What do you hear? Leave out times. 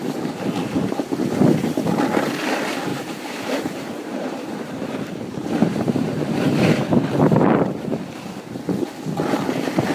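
Wind buffeting a phone's microphone while snowboarding downhill, with the board sliding and scraping over snow in repeated surges.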